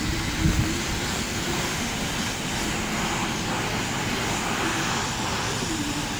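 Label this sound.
spray gun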